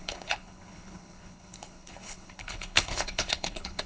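Computer keyboard being typed on: a few scattered keystrokes, then a quicker run of them in the last second or so.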